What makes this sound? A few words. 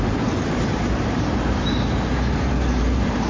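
street ambience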